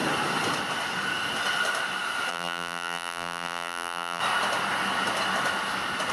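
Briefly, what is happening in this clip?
A JR Joban Line electric train passing at speed.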